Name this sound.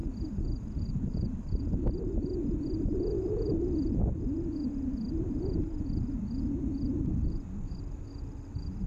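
outdoor ambience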